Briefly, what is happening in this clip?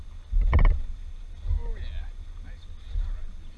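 Gusty wind buffeting the microphone.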